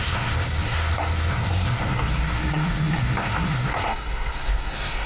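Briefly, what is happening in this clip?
Okra frying in masala in a metal kadai, sizzling steadily while a silicone spatula stirs and scrapes it.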